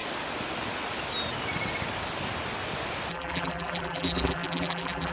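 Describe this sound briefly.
Shallow stream rushing over rocks, a steady wash of water noise.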